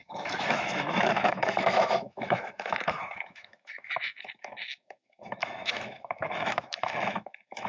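Hands splashing and swishing in shallow river water, in irregular bursts, followed by scattered rustling and clicking handling noise.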